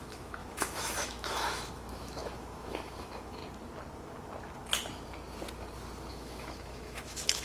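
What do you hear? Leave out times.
Close-miked eating of pepperoni pizza: biting into a slice and chewing with wet, crunchy mouth sounds, in short irregular bursts.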